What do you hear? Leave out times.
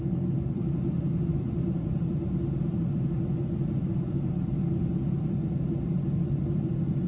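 Steady cabin noise of a Boeing 777-200 climbing out after takeoff, heard at a window seat over the wing: the engines and rushing air make one even, low drone that does not change.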